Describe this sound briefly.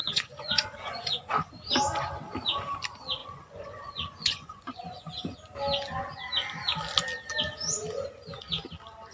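Mouth-noise eating sounds, sharp smacks and clicks of someone chewing and sucking on adobo chicken feet with rice, over a steady background of birds chirping in short, repeated downward chirps and chickens clucking.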